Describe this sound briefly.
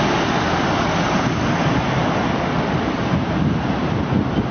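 Steady road traffic noise from cars, vans and trucks passing on a busy multi-lane road, mostly tyre and engine noise.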